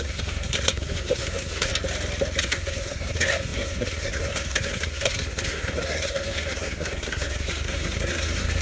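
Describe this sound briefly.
Tractor engine running steadily at low speed while towing an Allis Chalmers 11B disc harrow.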